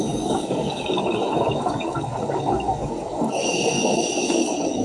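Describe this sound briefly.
Scuba diver breathing underwater through a regulator.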